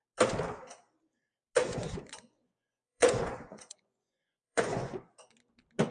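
Five pulls on the recoil starter rope of an Arctic Cat Panther snowmobile, one about every one and a half seconds, each a short rasp that fades quickly as the twin-cylinder engine is cranked over for a compression test. The engine is very tight and hard to pull over.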